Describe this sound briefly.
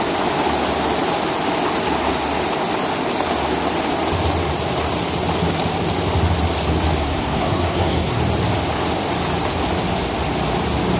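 Heavy rain falling steadily onto wet concrete paving, an even, continuous hiss of drops.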